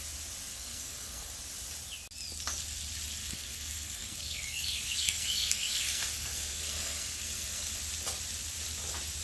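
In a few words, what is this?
frying chicken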